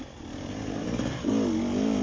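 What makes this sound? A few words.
motorcycle engine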